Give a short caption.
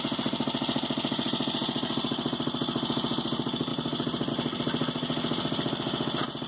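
Go-kart's small engine idling steadily, with a fast, even firing beat.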